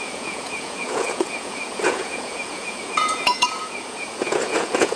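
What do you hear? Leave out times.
Glass bottles and a metal tumbler clinking and knocking as drinks are handled on a camp table, a scatter of sharp clinks in the first two-thirds. Under it, a steady chorus of night insects with a pulsing high trill.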